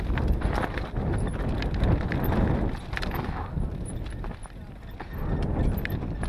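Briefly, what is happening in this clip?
Mountain bike descending a rocky dirt trail: a steady rumble broken by irregular knocks and rattles as the tyres hit loose stones, picked up through a handlebar-mounted action camera.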